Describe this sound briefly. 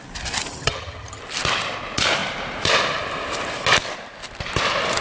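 Shotguns firing at driven pheasants.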